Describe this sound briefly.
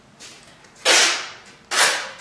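A roll of tape being pulled off in a series of short, sharp rips, four of them loud, with quieter ones between.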